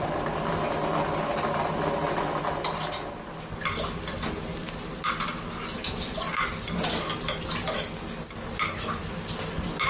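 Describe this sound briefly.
Fritters frying in oil in a nonstick pan, with a steady hum under the sizzle for about the first two-thirds.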